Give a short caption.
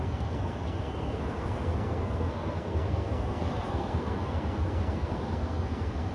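Steady low outdoor rumble, like road traffic, with no clear single event.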